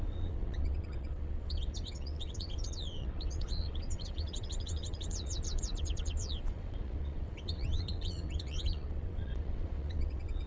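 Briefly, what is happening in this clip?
European goldfinch singing: rapid twittering phrases of high, fast-sliding notes, coming in bursts with short pauses between them, over a steady low rumble.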